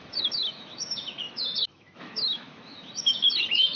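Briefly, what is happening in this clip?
Lombok yellow white-eyes (kecial kuning) chirping: dense runs of quick, high, sweeping 'ciak' notes that come in bursts.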